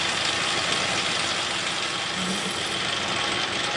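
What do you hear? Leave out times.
Metal lathe running steadily, its carbide tool taking a light finishing cut on a cast-iron bar.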